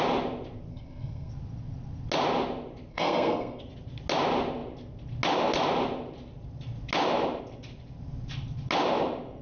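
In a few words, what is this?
gunshot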